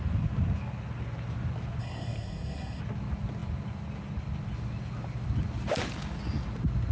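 A golf club striking a ball off the turf in a full swing: one sharp, crisp crack about five and a half seconds in, with a faint steady low background around it.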